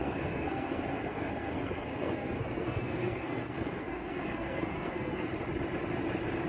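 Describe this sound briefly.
Golf cart driving along a road: a steady motor hum with road and wind noise.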